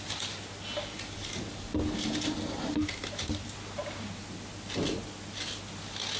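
Metal spoon scraping the skin off a piece of fresh ginger root: faint, irregular scratching strokes, with a couple of soft knocks about one and a half and two and a half seconds in.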